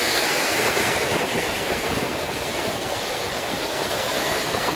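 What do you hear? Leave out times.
Sea surf washing steadily onto a sandy beach.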